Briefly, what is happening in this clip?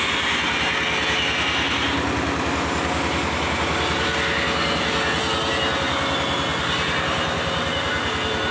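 A heavy engine running steadily with a fast, even beat, growing gradually fainter.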